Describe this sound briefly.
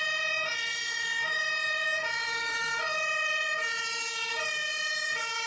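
Fire engine's two-tone siren sounding, switching steadily back and forth between a high and a low pitch, with a steady high tone held underneath.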